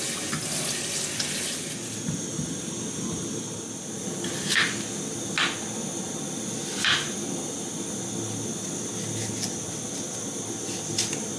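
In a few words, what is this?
water tap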